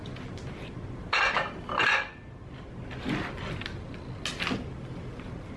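Four short bursts of handling noise, irregularly spaced, the one about two seconds in the loudest.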